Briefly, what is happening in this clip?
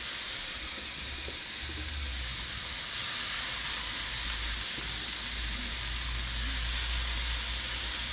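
Fish fillets sizzling on a hot, lightly buttered electric grill plate as more pieces are laid down.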